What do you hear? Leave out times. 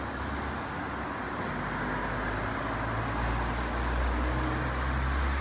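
Street traffic noise.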